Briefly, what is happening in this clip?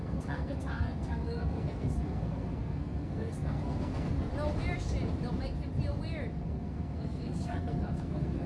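Interior of a CTA 2600-series rapid-transit car running along the line: a steady low rumble of wheels and motors.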